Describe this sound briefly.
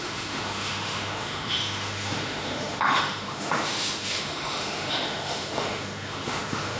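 Kitchen knife slicing wood ear mushrooms into thin strips on a wooden chopping board: irregular knocks of the blade on the board. A few knocks are sharper.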